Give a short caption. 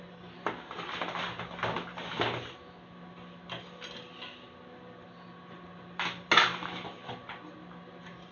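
Plates and cutlery clinking and knocking irregularly as food is served and cut.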